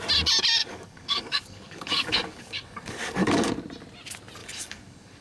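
Pet finches calling in short, sharp chirps while a hand chases one inside a plastic cage to catch it, with scrabbling and knocks against the plastic. A louder, lower burst comes about three seconds in.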